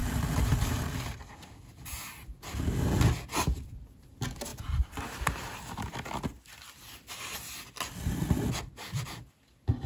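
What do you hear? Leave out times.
Irregular scraping and rustling of thick cotton printmaking paper and waxed linen thread as a hand-sewn sketchbook block is handled and its kettle stitches are tugged tight.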